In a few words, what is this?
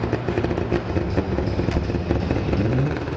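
car engine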